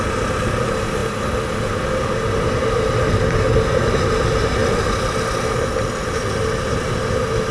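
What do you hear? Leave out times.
Motorcycle engine running steadily at cruising speed, a constant hum mixed with wind and road noise, heard from on the moving bike.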